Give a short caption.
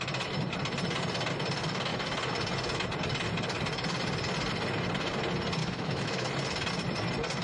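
Onboard sound of a wooden roller coaster train running on its track: a loud, dense, rapid clattering rattle.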